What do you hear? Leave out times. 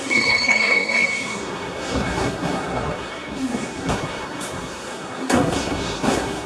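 Boxing sparring in a gym ring: irregular thuds of gloved punches and footsteps on the ring floor over steady room noise, with indistinct voices.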